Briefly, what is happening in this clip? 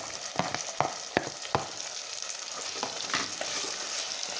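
Diced carrots scraped into a clay pot of hot sesame oil with beetroot and lemon pieces.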